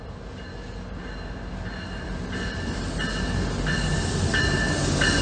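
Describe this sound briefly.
GO Transit bilevel commuter train approaching cab car first, its rumble growing steadily louder.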